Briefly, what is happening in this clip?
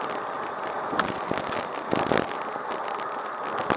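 Steady road and tyre noise with frequent small rattles and clicks as a small open vehicle rolls along city pavement, picked up by a camera mounted on its handlebars.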